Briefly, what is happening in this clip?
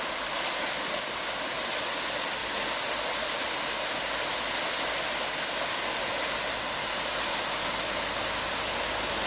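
Whitewater rushing over a rapid in a small river: a steady, even noise of churning water.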